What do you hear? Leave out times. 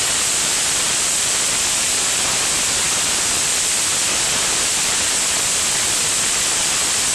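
Steady loud hiss of air rushing past a camera mounted under an aircraft's wing in flight. The hiss is strongest in the treble, with no engine note and no changes.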